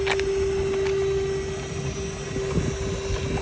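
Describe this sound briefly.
Electric motor of a radio-controlled rock crawler whining at one steady pitch over a low rumble.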